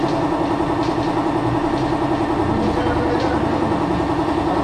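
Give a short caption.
An engine idling steadily, with an even, fast pulse.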